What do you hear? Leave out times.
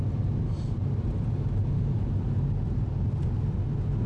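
Car being driven, heard from inside the cabin: a steady low rumble of engine and road noise.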